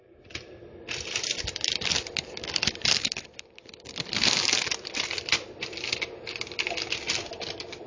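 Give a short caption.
Electric coffee machine brewing, with irregular bursts of hissing and rapid rattling sputter over a steady low hum.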